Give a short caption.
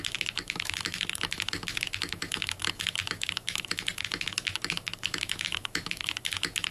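Typing on a Float65 bent-steel 65% mechanical keyboard with Gateron Lunar Probe linear switches, an FR4 plate, no foam and GMK keycaps, set on a bare wooden desk without a deskmat. The keystrokes come fast and steady in runs, broken by short pauses.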